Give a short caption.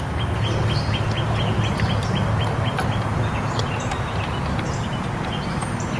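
Birds calling outdoors, with repeated fast trills and short falling chirps, over a steady low rumble. A few sharp clicks.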